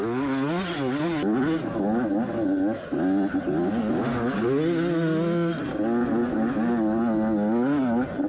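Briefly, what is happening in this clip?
Yamaha YZ85 two-stroke dirt bike engine being ridden hard, its revs rising and falling again and again as the throttle is worked on and off.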